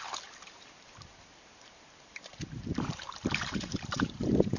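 Shallow muddy water splashing and sloshing as hands grab at fish in it: a light drip and splash at the start, then a quiet stretch, then a quick run of irregular splashes from about halfway through.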